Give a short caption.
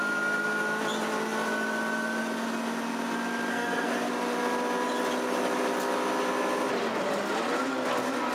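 Sprint-racing car's engine heard from inside the cabin, accelerating hard.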